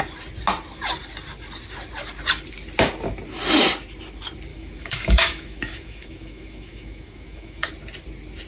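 Cardstock and a liquid glue bottle being handled on a glass craft mat: a few light knocks and taps, the loudest about two and a half and five seconds in, with a short paper rustle between them as a glued paper panel is laid on the card and pressed down.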